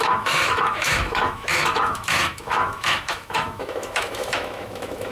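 Hydraulic workshop engine hoist being pumped by hand to lift a car engine on its chains: a run of short mechanical strokes, two or three a second, stopping about four seconds in.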